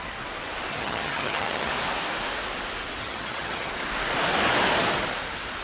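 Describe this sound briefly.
Ocean surf: waves washing in and drawing back in slow surges.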